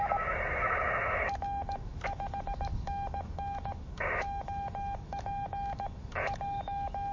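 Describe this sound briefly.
Morse code on a portable HF transceiver: a single steady beep keyed in dits and dahs.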